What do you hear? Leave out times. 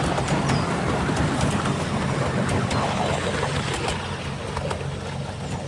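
A 7 1/4 inch gauge miniature railway diesel locomotive passing close with its train of carriages: the engine runs steadily and the wheels rumble on the rails.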